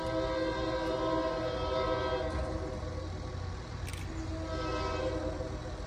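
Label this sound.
train horn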